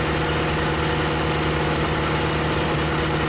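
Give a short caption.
Steady engine drone with several held tones, like a machine idling.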